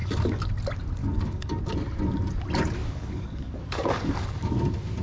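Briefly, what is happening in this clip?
Water splashing and trickling in a bass boat's livewell as bass are lifted out and dropped back in on plastic cull clips, with scattered clicks from the clips. A steady low hum runs underneath.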